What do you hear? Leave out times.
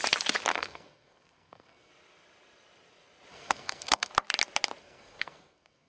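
A car tyre rolling over and crushing a pouch of laundry detergent pods.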